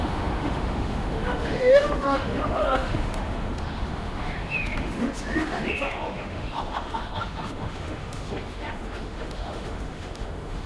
Kiautschoustraße, Berlin, Duitsland - A minute before entering Restaurant Fünf & Sechzig
Zoom H6 - XY mic 120°
Beautiful weather
Deutschland, 6 April